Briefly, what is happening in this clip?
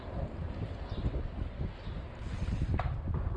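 Wind rushing over an action camera's microphone as a 29-inch mountain bike rolls along city streets, with tyre noise and frequent sharp knocks and rattles from the bike over bumps.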